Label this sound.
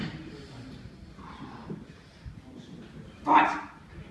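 vocal call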